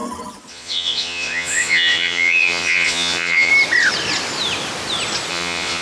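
Songbirds singing: many short chirps and whistled notes that rise and fall, starting about a second in over a faint background hiss.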